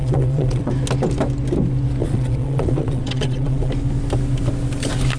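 Kea parrots' beaks and claws tapping and scraping on a car's windscreen and bodywork: irregular sharp clicks over a steady low hum.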